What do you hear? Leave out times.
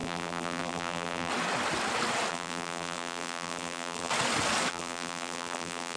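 Hot-spring stream running over rocks.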